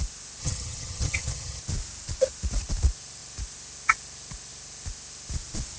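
Irregular low, dull thumps picked up by an outdoor camera microphone, one or two a second, with a few faint, brief chirps in between.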